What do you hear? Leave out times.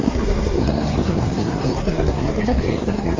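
Crickets trilling steadily in one continuous high-pitched note over faint background noise.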